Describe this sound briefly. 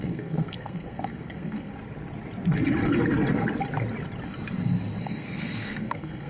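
Scuba diver breathing through a regulator underwater.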